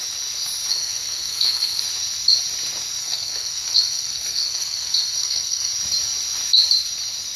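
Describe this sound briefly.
Nocturnal rainforest insects.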